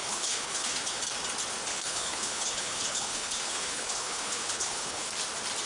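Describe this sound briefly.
Steady rain falling, an even hiss dotted with many distinct drop ticks and spatters.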